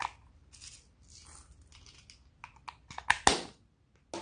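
Glossy slime being mixed and squished by hand, giving a series of short, irregular crackles and pops, the loudest about three seconds in.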